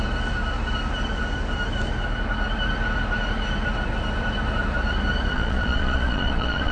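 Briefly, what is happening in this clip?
Electric multiple-unit train passing at low speed: a low rumble with a steady high-pitched whine, growing gradually louder.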